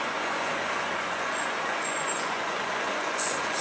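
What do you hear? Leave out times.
Garbage truck's diesel engine running, with a couple of sharp knocks early on and bursts of air hissing from its air system.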